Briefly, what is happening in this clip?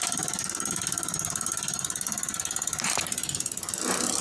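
Giant Tracker Sport rear hub on a Giant Talon 3 mountain bike freewheeling as the rear wheel coasts, its pawls ticking rapidly in a steady run.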